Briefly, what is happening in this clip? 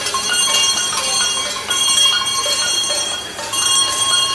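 Clapping and knocking at an uneven rate, with several steady high ringing tones over it.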